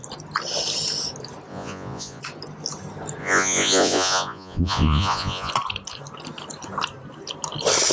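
Close-miked wet eating sounds from a bowl of saucy seblak noodles: irregular chewing and sucking noises, then a loud, sustained noodle slurp near the end.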